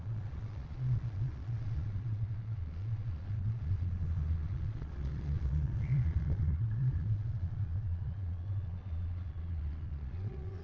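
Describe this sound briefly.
Airflow buffeting the microphone of a paraglider in flight: a steady low rumble of wind noise.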